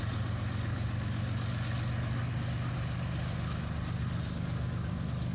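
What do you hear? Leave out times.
GE diesel-electric freight locomotives idling, a steady low engine drone with no change in pace.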